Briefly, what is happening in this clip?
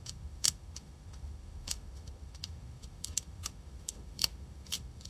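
Fine-tooth plastic comb scraping dandruff flakes off the scalp along the parts between braids.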